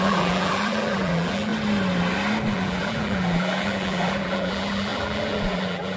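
Off-road 4x4's engine held at high revs, its pitch swinging up and down in an even wobble about once a second over a steady rush of noise.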